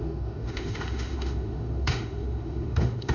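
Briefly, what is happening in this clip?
Raw venison steaks being handled on a wooden chopping board: light knocks.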